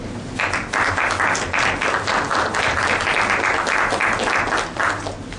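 Audience applauding: a run of hand claps that starts about half a second in and dies away near the end.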